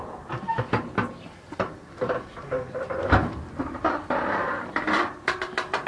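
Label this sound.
playground equipment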